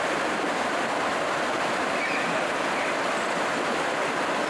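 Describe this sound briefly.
Steady rushing of a creek running over rocks, with a few faint short chirps.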